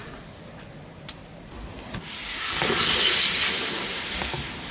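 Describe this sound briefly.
Wooden matchsticks clicking and rattling as they are handled and bundled with rubber bands, with cardboard matchboxes rustling.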